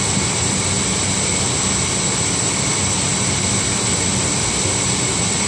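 Steady mechanical drone with a low hum underneath, holding at one level throughout.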